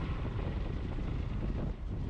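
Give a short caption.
KTM motorcycle engine running steadily while riding.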